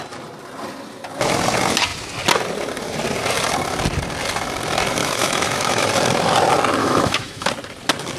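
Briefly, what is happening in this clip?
Skateboard wheels rolling on hard ground, broken by many sharp clacks of the board popping and landing.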